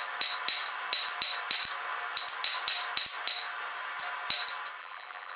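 Hand hammer striking a red-hot steel wrench on a steel anvil in quick, steady blows, about three a second, each with a bright metallic ring. The blows pause for about a second near the end, then start again.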